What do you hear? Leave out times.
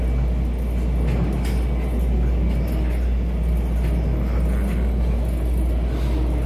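Steady low rumble of a moving passenger train, heard from inside the carriage.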